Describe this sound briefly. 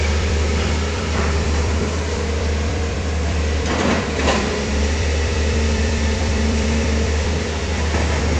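Hydraulic excavator's diesel engine running steadily with a low hum. A few sharp knocks come through it.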